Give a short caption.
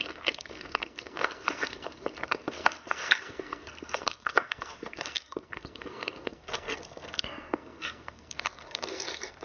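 Close-miked chewing and biting of a person eating spoonfuls of mac and cheese and crispy fried chicken nuggets, a dense, irregular run of mouth clicks and crunches.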